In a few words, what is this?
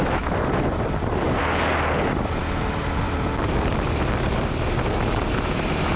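motorcycle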